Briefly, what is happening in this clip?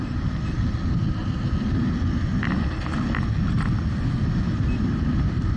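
Wind rushing and buffeting over the microphone of a rider moving along on an electric unicycle, a steady low rumble.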